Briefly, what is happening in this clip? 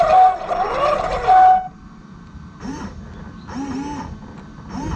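Axial Yeti XL RC truck's electric motor and drivetrain whining, the pitch rising and falling with speed.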